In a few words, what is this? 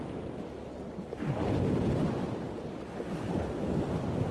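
rushing noise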